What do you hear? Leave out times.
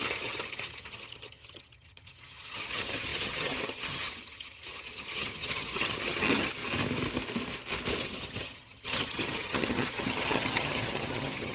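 Mylar foil balloon crinkling and crackling as hands press and fold it to squeeze the air out through a straw in its valve.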